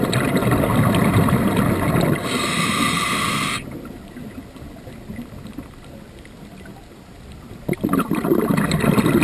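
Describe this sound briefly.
Scuba diver breathing underwater through a regulator.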